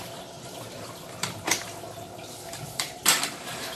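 About four short, sharp clicks and light knocks as a duo roller blind's metal headrail and fittings are handled, the loudest a little past three seconds in.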